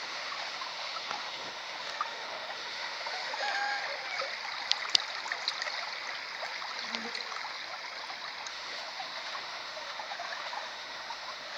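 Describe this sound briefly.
Muddy floodwater running steadily along a shallow channel beside a flooded field after rain.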